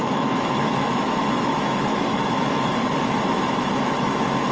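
Steady flight-deck background noise during an approach: an even hiss with a faint steady tone running through it.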